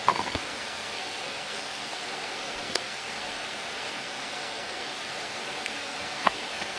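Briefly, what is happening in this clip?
Steady rushing background noise of a restaurant kitchen, broken by a few short clinks.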